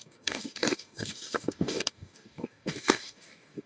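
Clear plastic wrapper on a trading-card box crinkling and tearing as it is pulled off by hand, in short irregular crackles.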